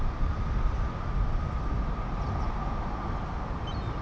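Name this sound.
wind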